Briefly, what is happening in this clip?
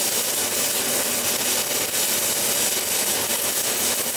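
Stick (MMA) welding arc from a Weldkar 1630 inverter welder with a thick electrode: a few short bursts as the electrode is struck and the arc catches and breaks.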